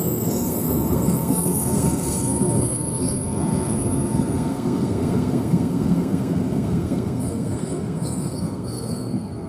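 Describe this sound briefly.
Freight train of covered Shimms steel-coil wagons rolling past, with wheels rumbling on the rails and high-pitched wheel squeal, which comes again in short bursts as the last wagons pull away.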